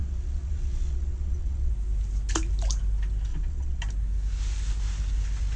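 Water plopping and dripping in an augered ice-fishing hole: a few sharp plops about two and a half seconds in and again a little later, then a soft hiss of stirred slush, over a steady low rumble.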